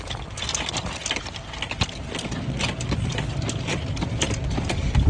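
Walking sounds: footsteps and the light knocking and clatter of a carried golf bag, irregular short clicks over a low rumble. Near the end a brief gust of wind buffets the phone's microphone, the loudest moment.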